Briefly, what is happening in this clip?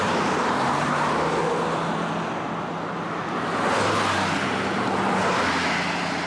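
Car driving on a road: steady tyre and wind noise with a low engine hum, swelling and easing several times.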